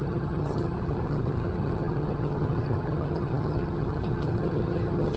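Steady low hum and rumble of an H5 series Shinkansen train standing at a station platform.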